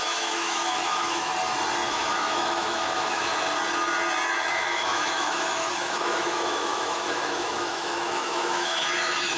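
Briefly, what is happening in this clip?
Makita 9-inch angle grinder with a metal cutting disc grinding through a steel RSJ beam, a steady harsh grinding noise.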